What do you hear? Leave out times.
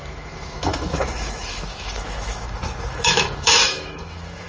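Metal parts of a Campingaz Party Grill 400 camping stove clanking as they are handled and set onto the stove.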